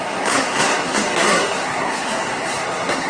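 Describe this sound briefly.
Thai boxing sparring.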